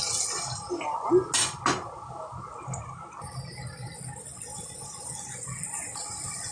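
Water being poured into a frying pan of curry chicken wings and vegetables, the pour ending just after the start. About one and a half seconds in come two sharp knocks, the loudest sounds, and then the liquid in the pan simmers with a faint steady hiss.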